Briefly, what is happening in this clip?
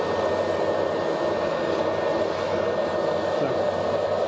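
A homemade propane forge with a blower-fed burner.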